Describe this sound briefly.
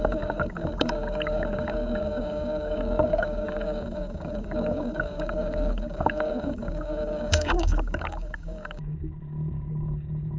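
Underwater sound picked up by a submerged camera: a constant low rumble of moving water with several sharp knocks.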